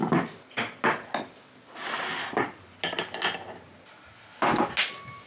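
Tableware being set down on a table: a string of sharp clinks and knocks from a plate, a bowl and chopsticks, with a short scrape about two seconds in. Near the end a glass is put down and rings briefly.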